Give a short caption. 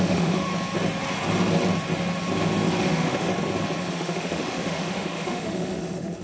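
Electric hand mixer running steadily, its beaters whipping instant coffee, sugar and water into a thick foam in a glass bowl.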